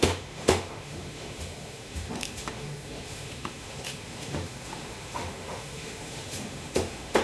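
Knife knocking on a wooden chopping block as a baam eel is cut up. There are two sharp knocks near the start, lighter taps and scrapes through the middle, and a quick run of four knocks near the end, over a steady background hiss.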